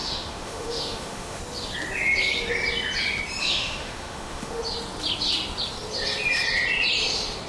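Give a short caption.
Birds chirping.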